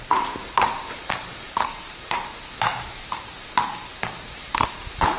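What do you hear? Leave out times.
Three small balls being juggled by hand.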